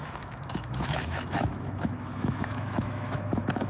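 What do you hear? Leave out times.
Asphalt shingles being pried up with a flat tool worked under the tabs: a string of sharp, irregular clicks and knocks as the tool and shingles strike and snap.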